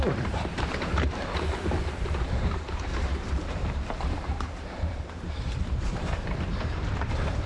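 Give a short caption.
Wind buffeting the microphone of a camera on a mountain bike ridden at race pace over dirt and forest trail, steady throughout, with frequent small knocks and rattles from the bike running over bumps.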